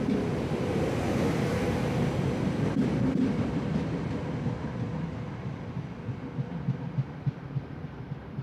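SEPTA Silverliner IV electric commuter train running past, its wheels clattering over rail joints, with two heavy clunks about three seconds in as the last car goes by. The sound then fades as the train recedes, leaving a row of fainter, regular wheel clicks.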